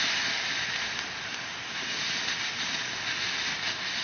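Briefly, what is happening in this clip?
Cutting Edge Fireworks "Yare's" ground fountain spraying sparks with a steady hiss.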